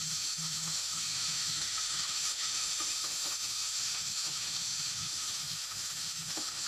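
Small whole fish frying in hot oil in an aluminium wok: a steady sizzle, with a few faint clicks from the metal spatula turning them.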